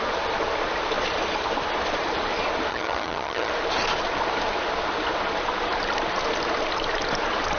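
Shallow stream running over rocks: a steady rush of water, with a brief louder splash about four seconds in as a dog is washed in it.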